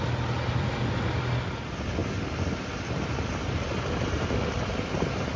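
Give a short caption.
Diesel engines running steadily, a farm tractor's and a JCB 3DX backhoe loader's, across several shots with abrupt changes between them.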